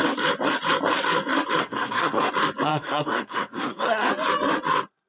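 Hand saw cutting wood in rapid rasping strokes, which stop suddenly about four and a half seconds in.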